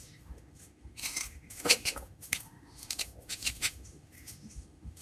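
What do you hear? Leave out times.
Short, irregular scratching and rustling as a kitten's claws and paws swipe at a rough surface and dry straw.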